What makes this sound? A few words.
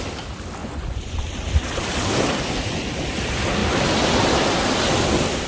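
ocean waves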